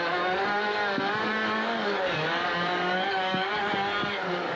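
Rally car's engine running hard, heard from inside the cabin, its pitch holding fairly steady with small dips, with a few short knocks from the car over a dirt stage.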